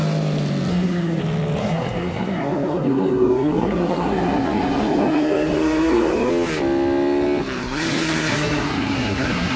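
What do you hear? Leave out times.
Pit bike's single-cylinder four-stroke engine heard from onboard at racing speed, revving up in repeated climbs and dropping back between them, with quick breaks in the pitch as gears change. Wind rush runs under it.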